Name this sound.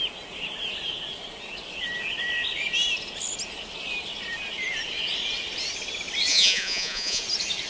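birds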